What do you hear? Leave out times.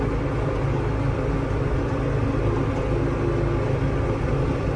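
New Holland TD 5.90 tractor's diesel engine running while driving, heard from inside the closed cab.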